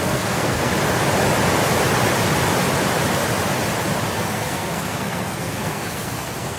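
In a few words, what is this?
rain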